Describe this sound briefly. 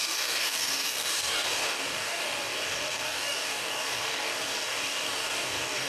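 Benchtop table saw running and ripping a strip of glued-up two-layer multiplex plywood along the fence.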